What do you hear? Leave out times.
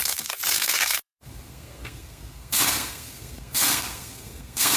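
Hands squishing and pressing slime.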